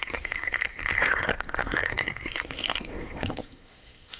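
Fast, close-miked ASMR triggers: a dense run of quick clicks, knocks and scratches, stopping about three and a half seconds in.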